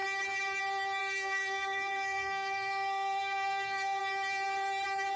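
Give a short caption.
A naat reciter holding one long, loud sung note at a steady pitch through a stage microphone and loudspeakers.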